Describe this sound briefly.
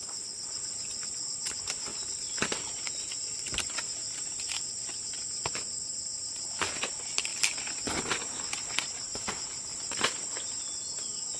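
Insects droning steadily in a high pitch, the chorus jumping louder or softer at a few abrupt cuts.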